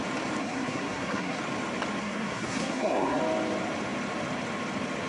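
An approaching diesel freight train rumbling steadily in the distance, with its locomotive air horn sounding one short blast of several notes together about three seconds in.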